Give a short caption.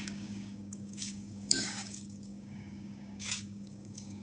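A metal spoon scooping soft ricotta and eggplant filling and dropping it onto puff pastry.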